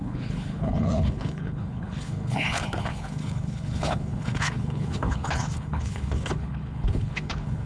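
Lug nuts being spun off a car wheel by hand, with scattered light metallic clicks and scrapes, and a knock late on as the wheel is worked off the hub. A steady low hum runs underneath, and there is a louder short sound about half a second in.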